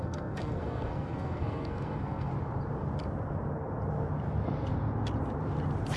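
Scattered light clicks of a spinning reel being handled, then a short hiss about five and a half seconds in as the rod is cast and line leaves the spool, over a steady low rumble.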